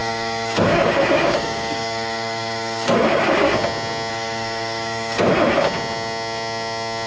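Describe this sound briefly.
Starter cranking the M35 deuce-and-a-half's turbocharged diesel engine with the fuel shut off.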